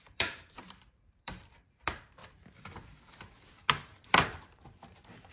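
Plastic clips of an HP 17 laptop's bottom case snapping loose as a plastic pry tool separates it from the palm rest: a series of sharp clicks, the two loudest in the second half.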